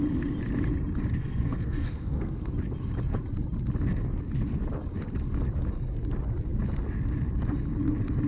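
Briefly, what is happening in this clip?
A cyclocross bike ridden over rough ground: steady wind and rolling noise on the microphone, with frequent rattles and clicks from the bike.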